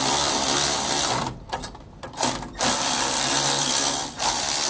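Cordless electric ratchet with a 9/16 socket running nuts down onto the U-bolts of a steering-stabilizer bracket, its motor whining. It runs in three stretches of a second or two, with a couple of brief blips in a pause near the middle.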